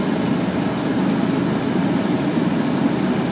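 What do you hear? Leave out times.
Steady rumble of a car, heard from inside the cabin.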